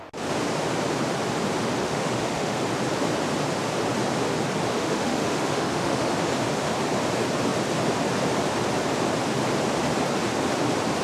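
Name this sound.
stream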